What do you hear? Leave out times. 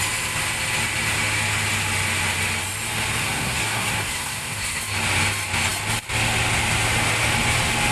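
Sawmill band saw running with a loud, steady drone and hiss as its blade cuts through a thick log slab pushed into it by hand.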